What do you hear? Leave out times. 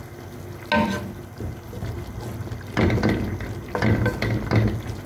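Wooden spatula stirring chicken drumsticks in sauce in a nonstick pan, the sauce simmering with a faint bubbling.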